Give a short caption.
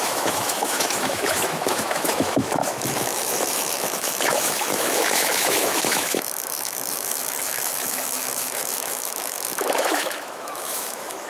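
Flowing river water, a steady rush.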